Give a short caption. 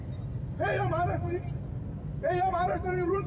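A man speaking into a microphone in short phrases separated by pauses, over a steady low rumble.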